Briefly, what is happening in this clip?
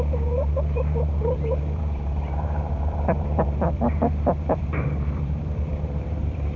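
Domestic hens clucking and calling in short bouts, with a quick run of clucks late on, over a steady low hum.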